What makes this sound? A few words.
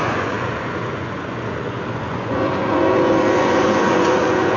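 train horn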